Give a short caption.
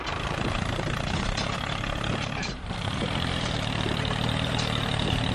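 Tractor engine sound running steadily.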